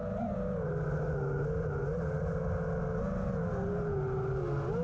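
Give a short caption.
Brushless motors and propellers of a 5-inch 6S FPV quadcopter whining, heard through its onboard camera.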